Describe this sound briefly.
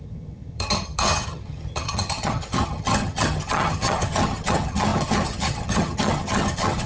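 A purple daikon radish being grated on a handheld metal grater.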